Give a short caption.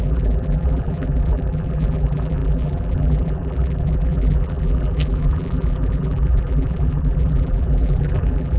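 Steady low rumble of a diesel Toyota van driving on a gravel road, heard from inside the cabin: engine and tyres on gravel together, with scattered faint ticks.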